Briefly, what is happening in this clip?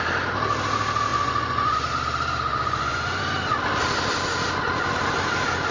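Honda VFR800's V4 engine running at low car-park speed, its revs climbing in steps and dropping back several times. Wind noise over the helmet-mounted microphone runs underneath throughout.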